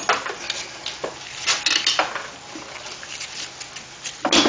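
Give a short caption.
Scattered metal clinks and taps as a BMW K75 transmission is worked onto its alignment pins by hand and with a tool.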